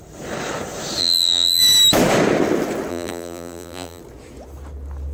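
Firecracker going off in a water-filled hole in ice: a rising hiss with a short high whistle, then one sharp bang about two seconds in that fades over about a second.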